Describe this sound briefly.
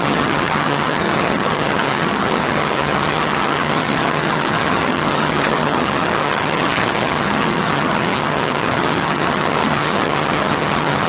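A swollen river rushing, an even, steady hiss of water.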